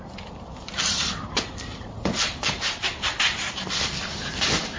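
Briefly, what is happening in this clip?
Handling noise from a hand-held camera and a person moving about: irregular soft clicks, rubs and shuffles over a low steady hum.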